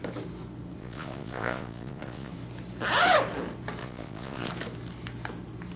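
Zipper of a padded fabric knife sleeve being run open, with one long loud zip about two and a half seconds in and smaller zipping and rustling around it. A knock sounds as it begins, and a low steady hum runs underneath.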